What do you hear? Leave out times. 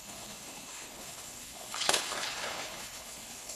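Hockey sticks striking a puck on a rink floor: a handful of sharp clacks scattered through.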